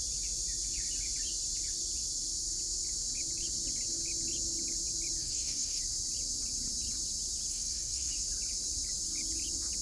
楓林路, Shimen Dist., New Taipei City - Seaside park
New Taipei City, Taiwan